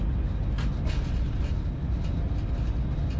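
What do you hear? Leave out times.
Locomotive running along the line, heard from inside the cab: a steady low drone from the traction unit with scattered clicks and knocks from wheels on the track.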